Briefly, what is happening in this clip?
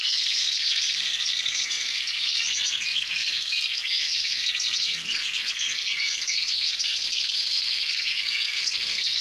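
A roomful of canaries chirping and singing together, a dense, unbroken chorus of high trills and chirps with short held whistled notes mixed in.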